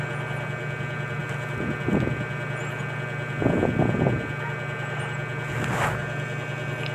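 Steady low background hum picked up by a phone's microphone, with a few brief, soft noises about two, three and five and a half seconds in.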